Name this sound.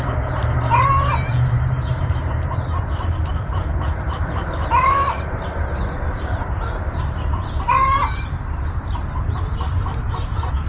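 chicken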